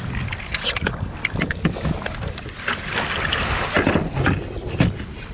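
Wind buffeting the microphone of a head-mounted camera on a kayak at sea, a steady low rumble, with a run of knocks and taps from handling on the kayak; the loudest knocks come about three and a half to four and a half seconds in.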